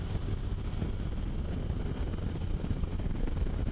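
Steady wind buffeting on the microphone over the engine and road noise of a Can-Am Spyder three-wheeled motorcycle cruising at highway speed.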